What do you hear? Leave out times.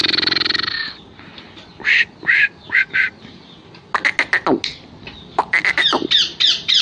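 Agitated male black francolin giving sharp, harsh squawking calls, each note dropping quickly in pitch. The notes come in quick runs.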